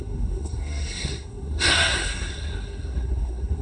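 A woman breathing: a soft breath in, then a louder breath out about two seconds in, over a steady low hum in the car cabin.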